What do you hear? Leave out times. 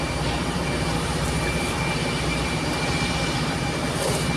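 Steady drone of a running heavy-machinery engine.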